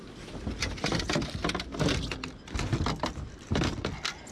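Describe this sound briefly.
Irregular knocks, bumps and rattles of gear being handled on a kayak, coming in quick clusters with short gaps between them.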